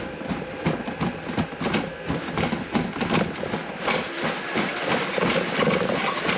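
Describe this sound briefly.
Quadruped robot dog walking down carpeted stairs, heard close up: rapid clicking and clattering from its leg mechanism and feet, over a faint steady whine from its motors.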